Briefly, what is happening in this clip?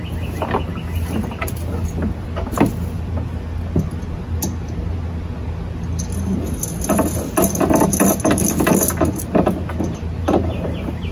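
Small metal pulley and its hardware clinking and rattling as it is handled and rigged with rope at a canoe's leeboard bracket.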